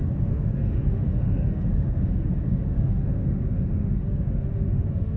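Inside an airliner cabin during taxi: a steady low rumble from the jet engines and rolling airframe, with a faint steady hum over it.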